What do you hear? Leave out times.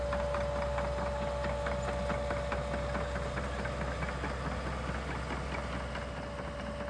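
Tracked excavator working: the engine drones steadily under clanking and rattling from the bucket and tracks.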